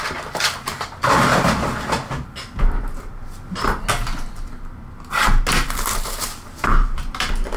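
Hands rummaging through trading-card boxes and wrapped packs in a plastic bin: several short bursts of rustling and knocking, with a sharp click near the end.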